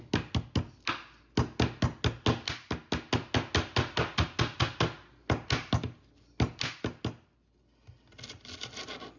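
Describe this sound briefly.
Kitchen knife chopping and bruising lemongrass.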